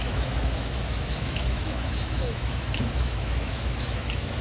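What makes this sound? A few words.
outdoor ambience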